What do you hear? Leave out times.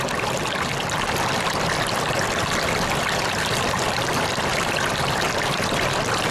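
Water moving steadily in a home aquarium: a constant trickling, splashing sound with small crackles all through.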